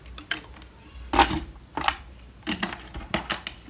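Several light knocks and clicks of a plastic water bottle and measuring cup being handled and set down on a serving tray.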